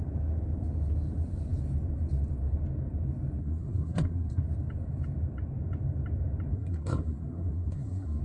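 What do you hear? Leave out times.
Steady low rumble of a car's engine and tyres heard from inside the cabin while driving slowly.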